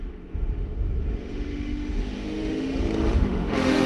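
Custom BSA Scrambler 650's big single-cylinder engine through a straight-through exhaust, accelerating and rising in pitch, getting much louder over the last second or so. Wind rumbles on the microphone throughout.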